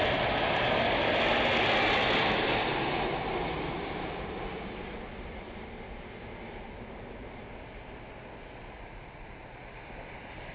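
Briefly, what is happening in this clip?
Four-engine Airbus A340 jet airliner at takeoff thrust, lifting off and climbing away.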